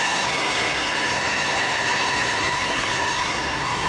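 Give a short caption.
Loaded coal hopper cars rolling around a curve, their wheel flanges squealing against the rail over the running noise of the passing train. The squeal is loud and steady, a high tone with several higher ringing tones above it. It is the squeal of flanges on dry rails that want greasing.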